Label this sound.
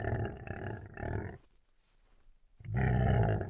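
animal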